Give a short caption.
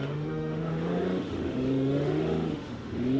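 Vintage sports-racing car engines running on a snow-covered ice track, the revs rising and falling as the cars slide through the turns.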